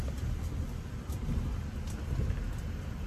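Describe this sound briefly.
Low, steady rumble of a taxi's engine and tyres on the road, heard from inside the moving car's cabin.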